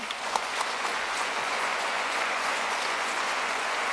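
Audience applauding: the clapping swells up within the first moment and then holds steady.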